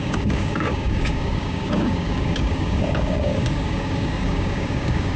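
A few small plastic clicks and rattles as a Tesla Model 3 door's wire-harness holder clip is squeezed at its two tabs and worked loose, over a steady low background rumble.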